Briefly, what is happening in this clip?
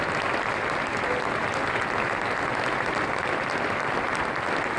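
Theatre audience applauding steadily, a dense wash of many hands clapping.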